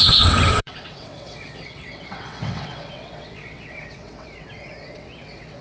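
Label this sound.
insects and birds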